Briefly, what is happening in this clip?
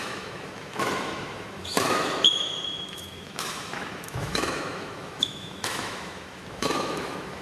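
Badminton rackets striking a shuttlecock back and forth in a doubles rally.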